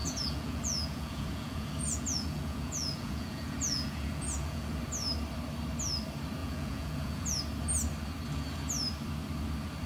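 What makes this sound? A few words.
bird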